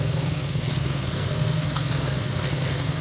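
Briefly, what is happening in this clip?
Steady low mechanical hum with a high hiss, and a few faint pops from thick curry masala simmering in a clay pot.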